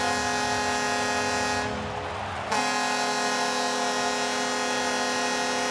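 Ice hockey arena goal horn blowing: one long blast that breaks off about two seconds in, then sounds again for about four seconds.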